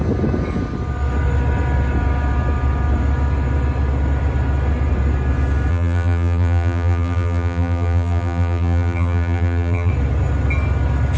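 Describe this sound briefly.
Metra commuter train passing close by: its diesel locomotives run with a heavy, steady drone over the rumble of the bilevel cars on the rails.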